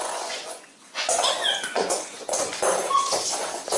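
A crawling baby's short, high squeaks and breathy noises, with faint rustling between them.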